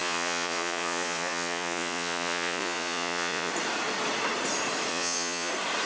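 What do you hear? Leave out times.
Freight train cars rolling past on a curve: steel wheels on rail make a steady rumble and rattle, with clicking over the rail joints and a faint wheel squeal.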